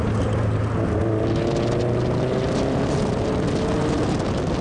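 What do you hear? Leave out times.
Tiger sports car's engine accelerating hard, heard from inside the car.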